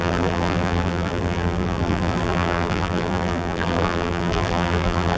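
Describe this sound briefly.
Steady wind noise on the microphone over the wash of harbour water against the shore.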